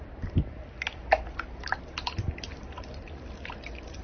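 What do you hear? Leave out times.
Hands squishing and pressing wet, clear glitter slime, making irregular sticky pops, clicks and squelches.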